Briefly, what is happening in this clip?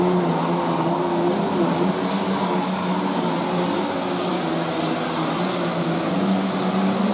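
Light pro stock pulling tractor's diesel engine running hard under load as it drags the weight sled down the track, its pitch wavering through the pull.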